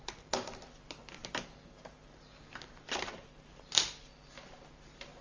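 Clothes being lifted out of the spin tub of a Godrej semi-automatic top-loading washing machine: scattered rustles and light knocks, about four louder ones, with the spin motor stopped at the end of its cycle.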